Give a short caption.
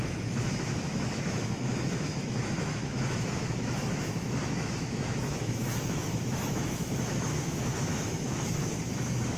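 A train passing close by, its wheels clacking over the rail joints in a steady rhythm.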